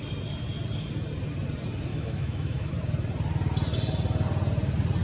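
Steady low rumble of a motor vehicle's engine, growing a little louder in the second half. Short high chirps about three and a half seconds in and again near the end.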